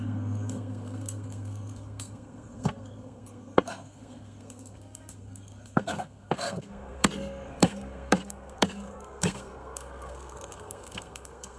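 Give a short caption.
Cleaver chopping a fish on a wooden chopping block.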